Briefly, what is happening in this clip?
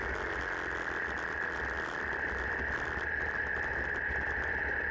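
Harley-Davidson V-twin motorcycle running steadily while being ridden, picked up by an action camera mounted on the bike, with a constant low rumble and a steady noise over it.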